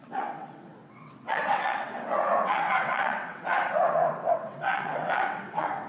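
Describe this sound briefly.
A Scottish terrier barking.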